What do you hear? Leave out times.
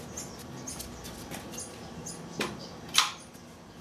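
Irregular knocks, clinks and scrapes of concrete hollow blocks and loose debris being moved and set down by hand on a concrete floor, with a couple of heavier thuds.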